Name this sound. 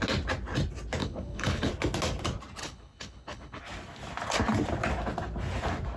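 clicks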